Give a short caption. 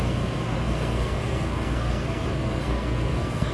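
Taipei Metro C321 train heard from inside the car: a steady rumble of steel wheels on rail.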